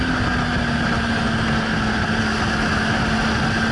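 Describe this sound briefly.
Suzuki GSR 600's inline-four engine running hard on track at steady throttle.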